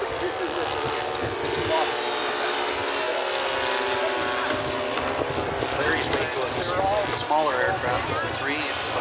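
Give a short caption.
Small RC model airplane engine running.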